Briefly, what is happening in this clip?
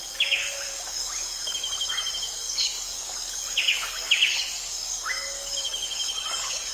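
Tropical rainforest ambience.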